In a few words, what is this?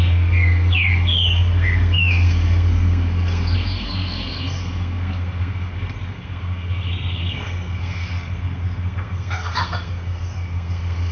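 animal calls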